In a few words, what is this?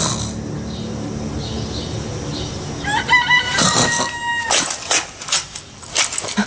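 rooster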